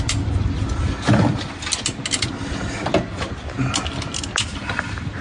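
Irregular metallic clinks and clicks of a wrench working the terminal nuts and cable lugs on a starter solenoid, the sharpest a little over four seconds in.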